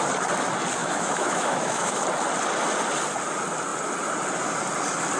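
Fast floodwater rushing across a road, a steady rush of water.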